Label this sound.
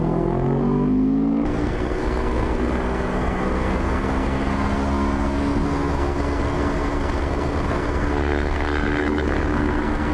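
motorcycle engine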